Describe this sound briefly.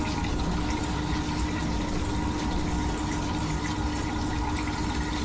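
Aquarium water trickling and dripping steadily, as from a filter return, over a constant low electrical hum from the tank's pump.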